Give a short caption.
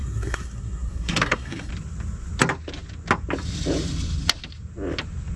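Scattered sharp clicks and knocks, about five of them, with a couple of short scuffs, as the Starlink cable is handled at the open side door of a van, over a steady low rumble.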